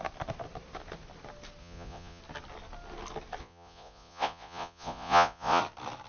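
Close-miked handling of a clear plastic gift box filled with roses: quick taps and clicks on the plastic, then louder crinkling and rustling in the second half as the organza ribbon is pulled loose, ending on a sharp click.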